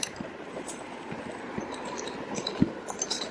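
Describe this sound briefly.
Rad Power Bikes RadMini Step-Thru electric fat-tire bike rolling over bumpy grass, its frame, front rack and basket giving irregular clinks, rattles and knocks as it jolts.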